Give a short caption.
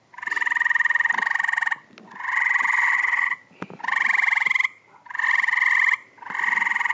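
Tree frogs calling from a pool.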